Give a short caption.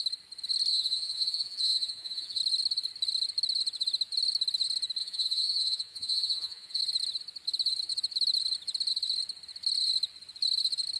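Field crickets (Gryllus campestris) chirping: a dense, steady run of short, high-pitched chirps from several insects overlapping.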